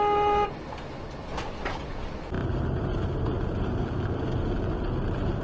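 A car horn sounds one steady blast for just under a second and cuts off sharply. After it comes steady road and engine noise heard from inside a moving car.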